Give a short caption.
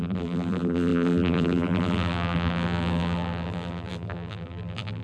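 Compressed air from an inflator hose with a gauge hissing into a tubeless motorcycle tyre through its valve, over a steady low hum.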